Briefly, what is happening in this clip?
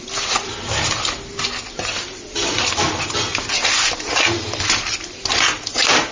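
A hand spreading thick tomato sauce over sliced potatoes in an aluminium foil tray.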